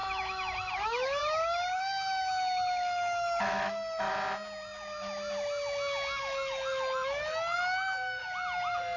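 Fire engine sirens passing close by. One wailing siren climbs steeply twice and slowly falls in between, over a faster warbling siren that cycles several times a second. Two short blasts of the truck's horn come about three and a half and four and a half seconds in.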